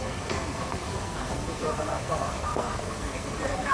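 A single sharp knock with a brief ringing tail about three quarters of the way through: a slowpitch softball striking something at home plate.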